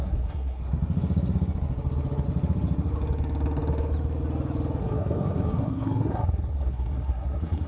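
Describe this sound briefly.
Royal Enfield Classic 500 single-cylinder engine running.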